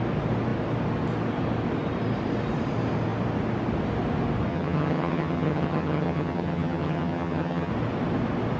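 Steady low rumble and hiss of an electric commuter train standing at a station platform, its onboard equipment running while it waits.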